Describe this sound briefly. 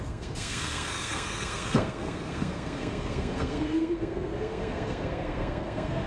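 R46 subway train pulling out of the station.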